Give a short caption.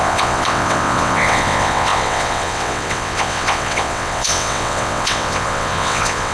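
Scattered sharp clicks and light metallic taps from setting up a milling machine's quill stop and controls.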